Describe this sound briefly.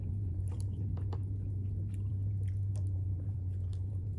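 A person chewing and biting food close to the microphone, with scattered short crackles from a log fire over a steady low hum.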